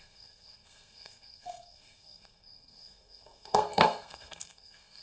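A cricket chirping steadily in the background, a high, evenly repeating chirp. About four seconds in, two louder sharp handling knocks.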